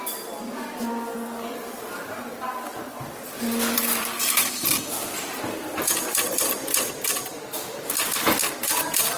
hjärta to hjärta, huge 2nd hand boutique
Linköping, Sweden